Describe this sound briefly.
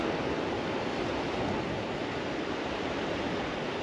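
Ocean surf breaking and washing up the beach, a steady rushing wash with wind on the microphone.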